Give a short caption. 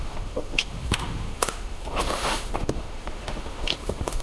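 Close-miked eating of a cream layer cake from a metal spoon: wet mouth and chewing sounds with frequent small clicks.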